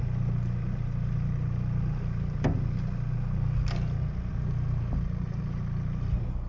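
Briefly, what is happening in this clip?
Outboard motor on a small aluminium fishing boat running steadily under way, a constant low drone with water churning at the stern.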